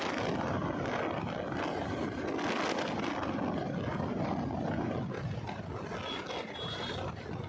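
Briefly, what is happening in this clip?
Motorcycle riding at speed: wind buffeting the phone's microphone over the engine and tyre noise, a steady rushing noise that swells and dips.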